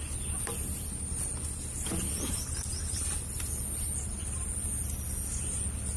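Steady high-pitched insect chirring, such as crickets, over open rural background noise, with a few sharp clicks and knocks in the first three seconds as the suction hose is handled.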